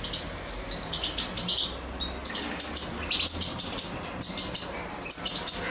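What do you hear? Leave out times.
European goldfinches, a female and her brood, chirping: fast runs of high, thin chirps that come again and again with short breaks.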